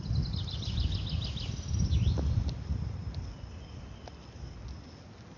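Rural outdoor ambience. A bird sings a quick run of high chirps that falls in pitch between about a half and two and a half seconds in, over a steady high hum of insects and a low rumble that is loudest around one and a half to two and a half seconds in.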